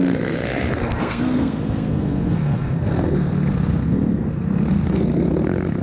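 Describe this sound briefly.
Motocross dirt bike engine heard from on board while racing, revving hard and rising and falling in pitch through the gears.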